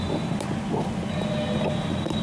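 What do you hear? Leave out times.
Scattered sharp little metal clicks and light scrapes as a small pick works a tiny lock clip off a car wiper linkage's pivot shaft, over a steady low hum.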